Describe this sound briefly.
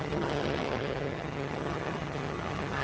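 Liebherr R9200 mining excavator's big diesel engine running, a loud steady rumble with a faint hum in it.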